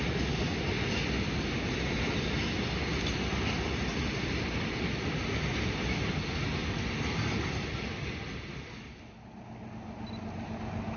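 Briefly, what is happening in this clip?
Freight cars rolling past on the rails, a steady running noise of wheels on track. After a short break, a freight train crossing a steel truss railroad bridge, louder and deeper.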